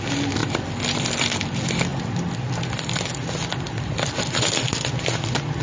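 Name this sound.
plastic packaging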